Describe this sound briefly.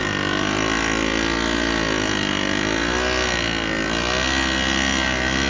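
Bajaj Chetak scooter's two-stroke single-cylinder engine running hard in a homemade mini tractor, its pitch rising and falling repeatedly as it works under load pulling a loaded auto-rickshaw through mud.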